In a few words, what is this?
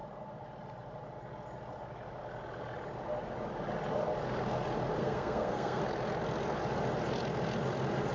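diesel locomotive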